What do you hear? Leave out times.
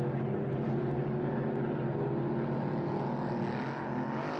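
Engines of two V-drive race boats, a K-boat and a Superstock boat, running hard at speed together: a loud, steady multi-pitched drone that wavers slightly as they turn.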